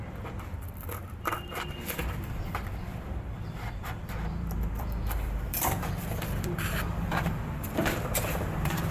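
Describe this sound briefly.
Scissors snipping through glitter paper to cut small strips, with the sheet rustling as it is handled: irregular crisp snips and clicks.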